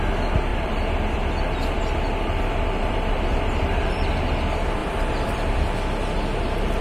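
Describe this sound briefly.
Indian Railways WAG-5 electric locomotive running in slowly with its train: a steady low rumble with a constant hum over it.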